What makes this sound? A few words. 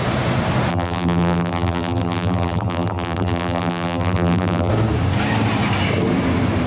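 car engine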